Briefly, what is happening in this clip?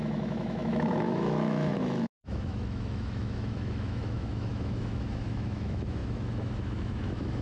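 Motorcycle engine revving.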